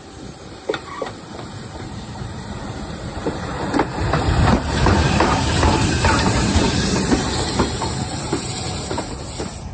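A 4MT steam locomotive drifts into a station with steam hissing, the clank of its motion and wheels clicking over rail joints. The sound swells to its loudest about halfway through, then fades.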